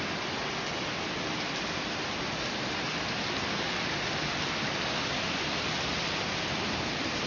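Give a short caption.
Steady rain falling, an even hiss.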